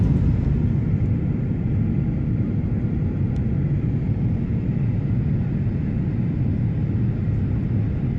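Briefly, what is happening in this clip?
Airliner cabin noise.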